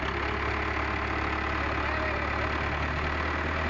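Powertrac tractor's diesel engine running steadily while hauling a trolley heaped with soil.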